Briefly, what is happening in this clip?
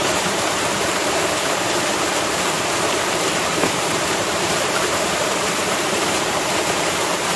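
Small waterfall splashing into a rocky pool: a steady, even rush of falling water.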